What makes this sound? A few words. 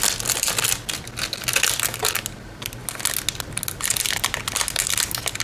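plastic wrapper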